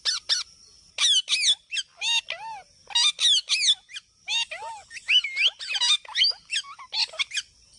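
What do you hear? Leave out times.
Indian ringneck and Alexandrine parakeets calling: quick warbling chirps and whistles.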